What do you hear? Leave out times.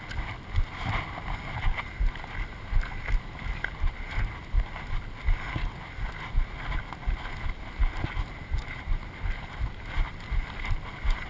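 Footsteps walking up a dry gravel trail: a steady rhythm of low thumps with crunching and scuffing underfoot.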